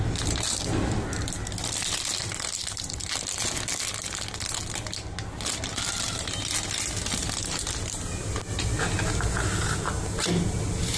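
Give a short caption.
Water running and splashing in a kitchen sink around a stainless steel kadai.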